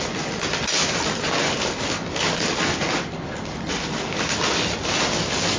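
Clear plastic packaging bag crinkling and rustling as it is pulled open by hand, with several sharp crackles, the loudest about half a second and half a second in.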